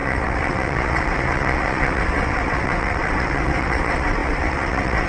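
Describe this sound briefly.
Steady background noise with no distinct events, and a faint steady hum under it.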